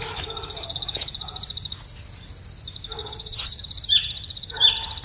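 Insects trill steadily in a fast high pulse, with faint distant dog barks every second or so. A few short bird chirps come in near the end.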